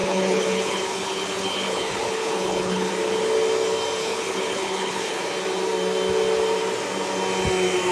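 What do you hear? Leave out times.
Bagless vacuum cleaner running steadily, with an occasional knock as it is worked over the floor.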